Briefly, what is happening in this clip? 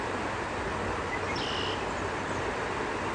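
Shallow river rushing over a rocky riffle, a steady, even rush of water.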